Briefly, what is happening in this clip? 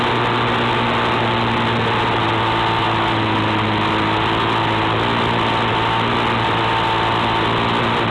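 Vehicle engine running steadily under loud tyre and road noise while driving fast on a gravel road, its pitch drifting up and down a little.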